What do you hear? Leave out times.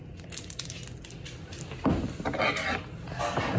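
Handling noises on a wooden tabletop.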